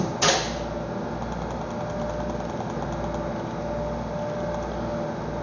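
Computer mouse scroll wheel ticking faintly in quick runs, over a steady low hum. A short loud burst of noise comes about half a second in.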